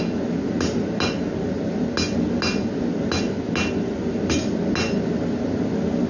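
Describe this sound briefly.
Hand hammer striking hot square steel bar stock on an anvil to draw out a taper.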